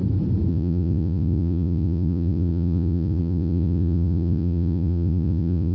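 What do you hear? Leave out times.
Jet airliner cabin noise during the climb after takeoff: engines and airflow heard from inside as a loud, steady low rumble.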